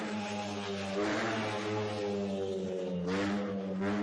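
Loud motor vehicle engine running close by with a steady drone, its pitch dipping slightly about three seconds in.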